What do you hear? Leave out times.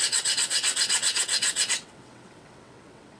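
Flat file rasping back and forth across the metal cutting teeth of a pen-turning barrel trimmer, sharpening the dulled cutter edges.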